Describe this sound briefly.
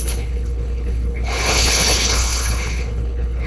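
A person breathing deeply: a long breath out.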